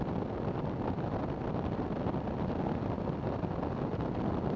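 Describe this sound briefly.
Weight-shift microlight trike in cruise flight at about 70 mph.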